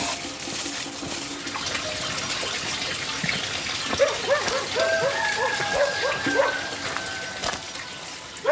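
A dog barking in a quick run of short barks about three and a half seconds in, with two more barks near the end, over the steady rush of running water.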